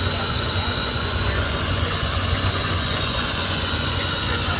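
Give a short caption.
Small quadcopter drone's electric motors and propellers whining steadily in flight.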